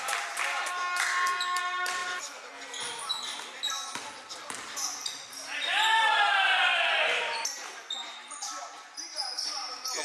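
Live pickup basketball on a hardwood gym court: the ball bouncing, sneakers squeaking and players shouting, with a loud shout about five and a half seconds in.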